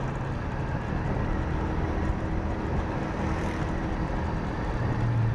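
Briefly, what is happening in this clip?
Honda motorcycle engine running steadily under the rider, with wind and road noise and the sound of surrounding street traffic.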